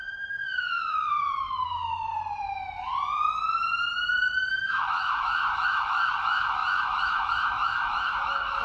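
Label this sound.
siren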